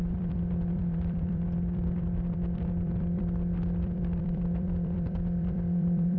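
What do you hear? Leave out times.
Mercury 60/40 jet outboard pushing a 1756 Blazer aluminium boat at a steady cruise of about 28 mph: a constant engine drone over rushing water and wind rumble.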